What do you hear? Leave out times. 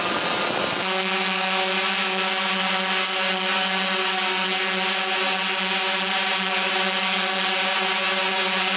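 DJI S1000 octocopter's eight motors and propellers running steadily in flight, picked up by the camera slung beneath it: an even hum of several stacked pitches with hiss above.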